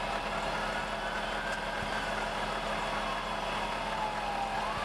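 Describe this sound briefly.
Volvo tipper truck's diesel engine running steadily at idle as the truck creeps forward under remote control. A faint tone slowly rises and falls above it.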